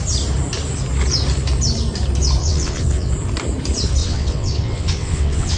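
Small birds chirping: many short, high-pitched, falling chirps, often in quick pairs, over a low steady rumble.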